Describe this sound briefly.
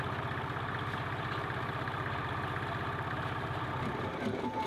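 Vintage engines running steadily.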